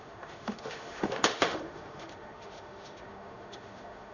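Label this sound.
air blow gun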